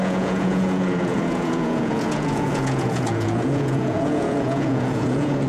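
Peugeot 106 rally car's engine heard from inside the cabin, held at high revs, then falling in pitch about one and a half seconds in and running lower for the rest as revs come down.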